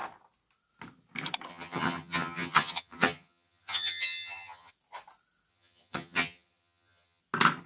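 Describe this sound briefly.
Orange insulating tape being pulled off its roll, cut with scissors and pressed onto a circuit board: rustling, a long stretch of tape tearing off the roll, and sharp snips and clicks.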